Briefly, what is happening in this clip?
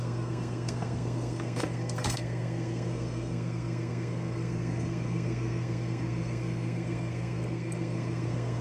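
Steady low electrical hum.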